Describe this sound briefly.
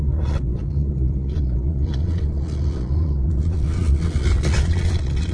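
Close-up mouth sounds of someone chewing a bite of burger, with faint rustling and crinkling of the paper wrapper and a napkin. A faint steady hum runs underneath.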